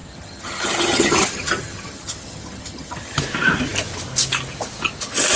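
Slurping liquid from a steel bowl in several short noisy sips, the loudest near the end, with small clicks between.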